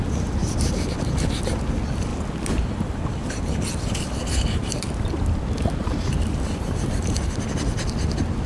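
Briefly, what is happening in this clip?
A knife cutting and scraping through raw goose skin and fat in short, scratchy strokes, over a steady low rumble of wind on the microphone.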